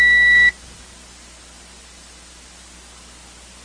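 Multimeter continuity beeper: one steady high beep lasting under a second as the test probes touch the graphics card's circuit, then a second, brief beep near the end. Each beep signals a connected, low-resistance path between the probed points.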